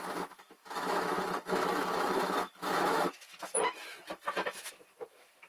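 Hand sawing with a backsaw through a board held upright in a vise, played at four times speed so the strokes come very fast. The sawing stops a little past halfway, leaving a few light clicks and knocks.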